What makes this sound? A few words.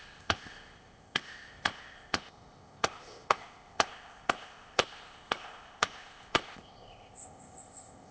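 stake driving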